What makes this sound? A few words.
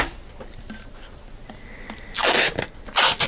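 lint roller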